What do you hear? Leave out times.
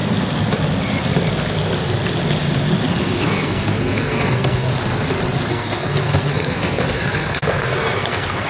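Model electric trains running on a layout: a steady motor hum and rumble of wheels on the track, with a few faint clicks.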